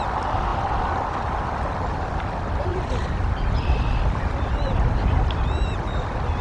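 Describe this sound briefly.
Steady outdoor rumble of wind or distant traffic.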